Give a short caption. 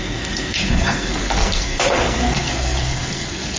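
A shower running, a steady hiss of spraying water, with a few sharp knocks.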